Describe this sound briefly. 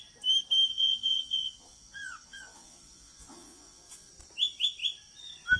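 Common iora (cipoh) singing in its cage: repeated phrases of clear whistled notes, some short, fast and high, others longer and lower, one dropping away in a downward slur.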